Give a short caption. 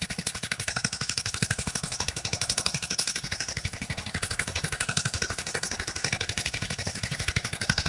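Steady engine of a bitumen spraying unit driving the pump that feeds a hand-held spray gun, running at a constant speed, with a hiss over it as the hot bitumen is sprayed onto crushed stone.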